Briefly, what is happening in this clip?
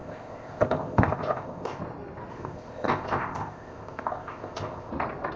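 Foosball being played on a Tornado table.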